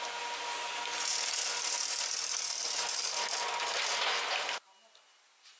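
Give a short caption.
Chairlift station machinery running, a steady whine over a hiss.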